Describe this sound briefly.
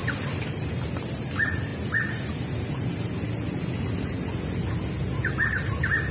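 Tropical forest ambience: a steady high-pitched insect drone throughout.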